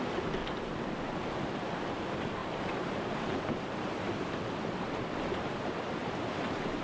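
Whitewater rapid rushing steadily around a raft.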